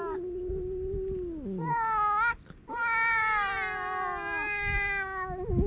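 Cats yowling at each other in a standoff at the start of a fight: long, drawn-out wails, one sliding down in pitch about one and a half seconds in, a short rising call, then another long wail that falls away near the end.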